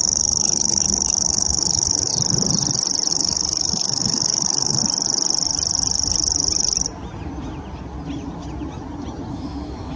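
Grasshopper warbler reeling: one long, high, even trill that cuts off suddenly about six and a half seconds in. Faint short calls of other birds follow.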